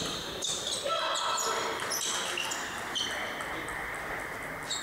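A table tennis ball being hit and bouncing on the table: a series of sharp, ringing clicks at irregular intervals as a rally ends, then the ball bouncing a few more times.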